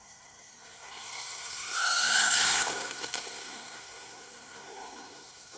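RC outrigger boat with a TP Power brushless motor on a high-speed pass: a motor whine rising in pitch with hissing water spray builds from about a second in, is loudest around two to three seconds in, then drops away to a fainter whine.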